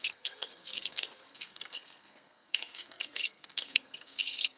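Steel wheel wrench spinning lug nuts off a car wheel: rapid metallic clicking and clinking in two runs, with a short pause around halfway.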